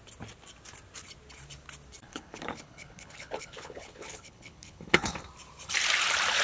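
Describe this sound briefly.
A hand vegetable peeler scrapes a raw carrot in quick repeated strokes.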